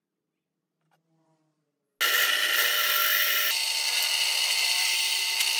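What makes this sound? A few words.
power tool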